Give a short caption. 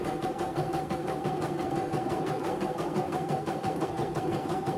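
CNY portable computerized embroidery machine stitching a design: rapid, even needle strokes over a steady motor hum. It is running smoothly on a test stitch after being repaired from a total jam.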